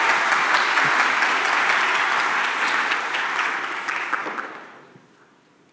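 Audience applauding, many hands clapping at once, dying away about five seconds in.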